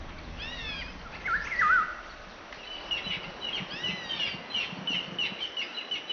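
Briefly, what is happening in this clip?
Wild birds calling: two long runs of quick, evenly spaced high chirps, with scattered shorter whistled and rising calls between them.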